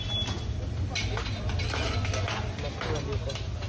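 A few sharp metallic clinks as steel lids and utensils knock against stainless-steel food containers. A steady low traffic hum and background voices run underneath.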